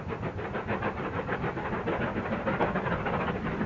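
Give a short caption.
Steam locomotives working hard at the head of a passenger train, their exhaust beats coming fast and overlapping, with the rumble of the train.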